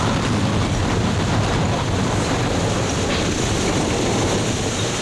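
Category 4 Hurricane Laura's eyewall winds blowing with heavy driven rain: a loud, steady rush with wind buffeting the microphone.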